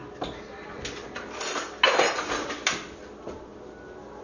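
Kitchen handling sounds: a table knife scraping and cupcakes and dishes clattering on the counter, in a few short bursts with the longest stretch about two to three seconds in.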